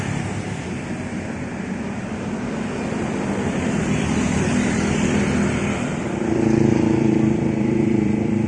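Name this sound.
motorcycle traffic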